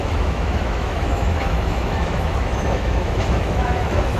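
Steady low rumble and noise of a Madrid Metro station, with no distinct events.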